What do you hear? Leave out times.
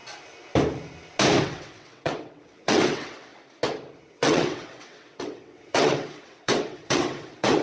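Hammer blows on the steel body of a Newmac wood stove, knocking the warped, separating seam back in: some thirty sharp strikes at an uneven pace, each ringing briefly.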